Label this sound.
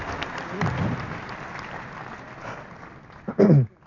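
applause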